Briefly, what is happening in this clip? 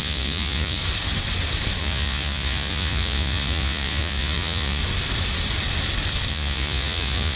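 Freefall wind rushing over a skydiver's camera microphone: a loud, steady deep rumble with a hiss above it.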